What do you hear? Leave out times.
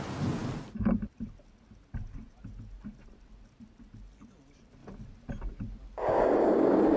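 Thunder rumbling from a storm cloud over the sea.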